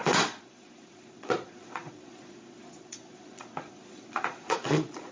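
Vidalia Chop Wizard plastic hand chopper being pushed down through zucchini: one loud chop about half a second in, a few lighter plastic clicks, then a quick cluster of knocks near the end.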